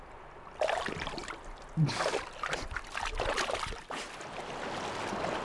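Water splashing in a shallow river, with sharp splashes about a half and one and a half seconds in and more irregular splashing after, over the steady rush of the stream.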